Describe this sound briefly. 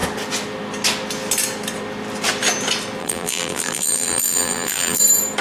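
Steel parts of a homemade hoist's boom pivot being fitted by hand.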